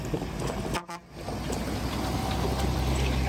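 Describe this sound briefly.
Heavy diesel trucks running as they climb a snow-packed winter road, with two long low horn blasts.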